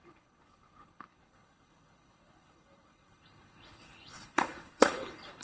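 Tennis serve: two sharp hits of a tennis ball about half a second apart near the end, the first as the racket strikes the tossed ball.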